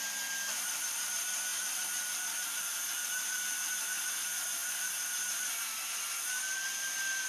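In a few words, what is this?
toy airplane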